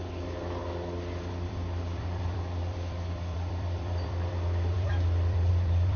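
Low engine drone, steady in pitch, growing steadily louder.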